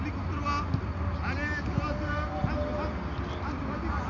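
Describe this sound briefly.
Voices calling and shouting across a football training pitch, with a few short sharp knocks of balls being kicked.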